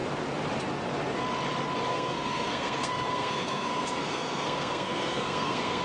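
Steady running noise of the TEP80 diesel passenger locomotive at high speed, heard from inside the cab: an even rush of wind, wheels and engine. A steady high beep joins about a second in and holds on.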